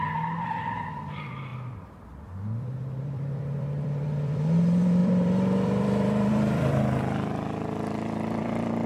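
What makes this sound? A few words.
car engine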